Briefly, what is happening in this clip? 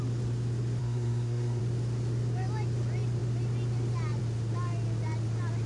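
Motorboat engine running at a steady drone while towing, with water rushing past the hull.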